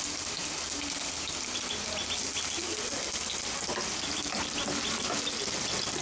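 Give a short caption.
Sliced onions sizzling and crackling in hot refined oil in a non-stick kadai, with a spatula stirring them now and then.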